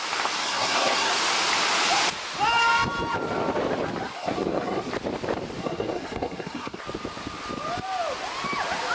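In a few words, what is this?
waterfall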